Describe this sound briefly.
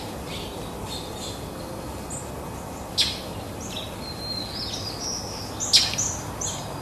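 Small songbirds chirping.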